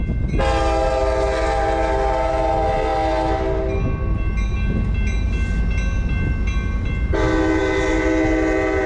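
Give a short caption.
Sounder commuter train's horn blowing for a grade crossing as the train approaches and passes: six blasts in all, two long.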